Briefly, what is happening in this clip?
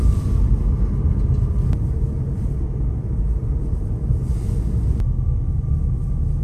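Steady low rumble of a car driving, with road noise filling the bass, that starts and stops abruptly.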